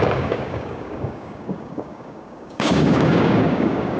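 Aerial firework shells bursting: the fading crackle and rumble of one burst at the start, a few small pops, then a sharp bang a little over halfway through that rolls away in a long fading rumble.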